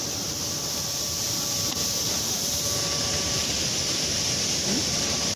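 Loud, steady hiss of power-plant machinery noise with a faint steady hum underneath. It cuts off suddenly near the end.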